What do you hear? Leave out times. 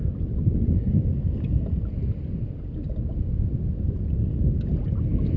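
Wind rumbling on the microphone and small waves lapping against the hull of a drifting fishing boat, an uneven low wash with no engine note.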